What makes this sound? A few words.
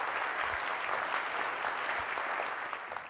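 applause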